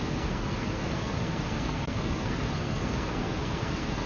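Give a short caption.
Small waterfall cascading over rocks into a pool, a steady rush of falling water.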